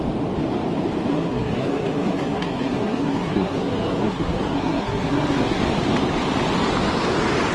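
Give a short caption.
Ocean surf breaking and washing up the beach, with wind buffeting the microphone.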